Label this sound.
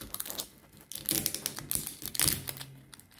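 plastic wrapper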